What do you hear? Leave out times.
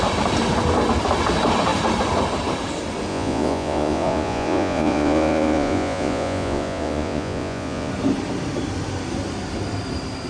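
Passenger trains in a station: the coaches of a locomotive-hauled Thello train rolling past with a rhythmic clickety-clack of wheels over rail joints and some wheel squeal. Later a Z 26500 double-deck electric multiple unit is heard with a whine that falls in pitch.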